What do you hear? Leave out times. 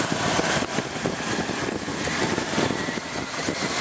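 Motorcycle engine running while riding slowly on a rough dirt road, heard from on the bike with dense rushing noise over the microphone; other motorcycles ride just ahead.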